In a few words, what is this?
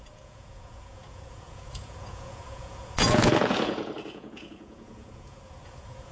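revolver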